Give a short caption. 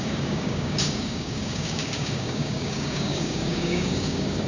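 City bus engine and road noise heard from inside the bus as it drives, the engine note climbing and dropping several times. A few sharp clunks and rattles are heard along the way.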